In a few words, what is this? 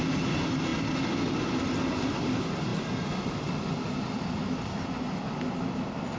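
train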